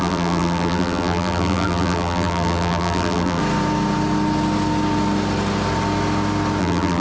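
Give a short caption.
Commercial lawn mower's engine running steadily while it cuts tall grass, heard close up from the machine, with a steady whine over the engine note.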